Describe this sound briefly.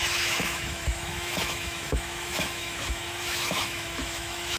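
Scrubbing and rubbing strokes of cleaning, a brush or cloth worked over a surface, with scattered knocks.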